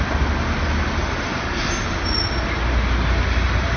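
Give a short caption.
Double-decker bus's diesel engine running as the bus drives slowly past close by: a steady low rumble.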